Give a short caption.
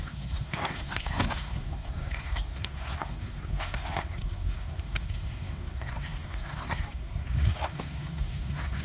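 Shallow muddy paddy water splashing and sloshing as hands grope and feet wade through it, in irregular short splashes.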